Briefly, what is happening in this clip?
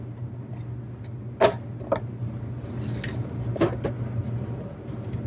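Sheet-metal covers of a car radio being handled and fitted onto the chassis.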